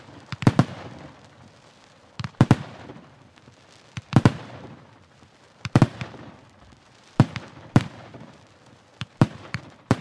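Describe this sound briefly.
Two Phantom Cloud 48 mm fireworks firing together.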